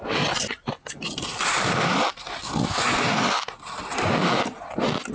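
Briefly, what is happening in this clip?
Chunks of soft freezer frost being bitten and chewed close to the microphone: a run of crunching bites and chews with short pauses between them.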